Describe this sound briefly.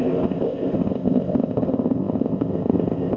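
Dirt bike engine revving hard, its pitch climbing and dropping again and again as the rider opens and closes the throttle and shifts through the gears on a motocross track. It is picked up close by a helmet-mounted camera.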